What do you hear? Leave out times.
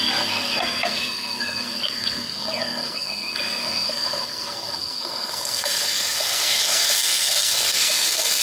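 Pork frying in hot oil in a pan.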